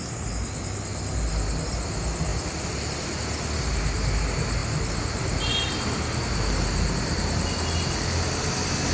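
Steady outdoor night noise: a broad low rumble like distant traffic, with insects, likely crickets, trilling high and steadily over it. A couple of short, high chirps come through around the middle.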